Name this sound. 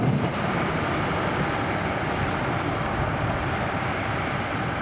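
train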